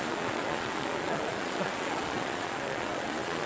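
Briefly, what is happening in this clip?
Steady rushing whir of many rowing ergometers' fan flywheels spinning together during a race.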